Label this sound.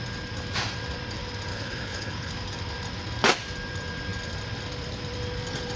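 machine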